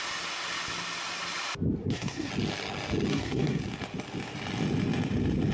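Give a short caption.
Metalwork power tools in short cut-together clips: steady grinding noise.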